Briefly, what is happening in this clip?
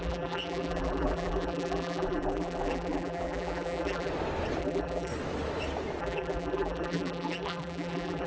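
Autorack freight cars rolling past close by: a steady rumble of steel wheels on rail, with short high squeaks here and there.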